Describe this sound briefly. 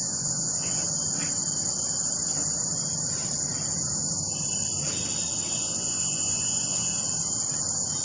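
Steady high-pitched insect chorus, like crickets, with fainter short chirping lines under it.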